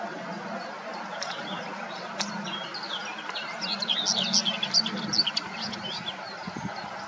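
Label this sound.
warbler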